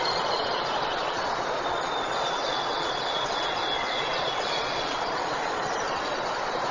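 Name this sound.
bird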